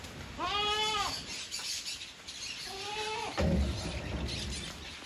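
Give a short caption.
Goat bleating.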